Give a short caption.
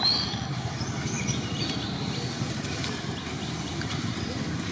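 Outdoor ambience: a steady low rumble throughout.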